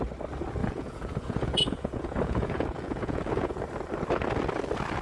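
Wind buffeting the microphone while riding a Yamaha R15 V4 motorcycle, with its 155 cc single-cylinder engine running at speed underneath. A brief high chirp comes about two seconds in.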